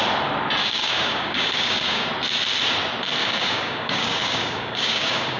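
Electric arc welding: the arc crackles and spits steadily as a bead is laid on the steel base plate of a hand trolley.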